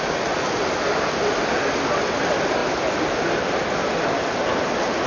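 Steady crowd chatter in a large exhibition hall, with no single voice standing out.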